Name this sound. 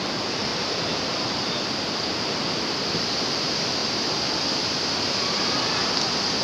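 floodwater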